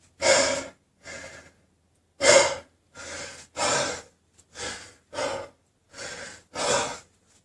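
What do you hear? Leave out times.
A man breathing hard and fast through the mouth under the strain of a 32 kg kettlebell snatch set.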